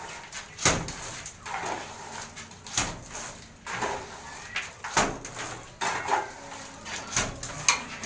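Wet sand-cement mortar flicked by hand against a lightweight aerated concrete block wall, landing in sharp splats about once a second. This is a spatter-dash coat thrown on so that the plaster will grip.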